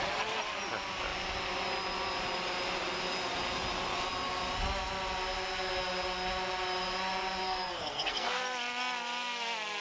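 DJI Phantom 3 Special Edition quadcopter's propellers whining steadily as it hovers close by. About seven and a half seconds in, the whine drops and wavers as the drone is caught by hand and held with its rotors still spinning.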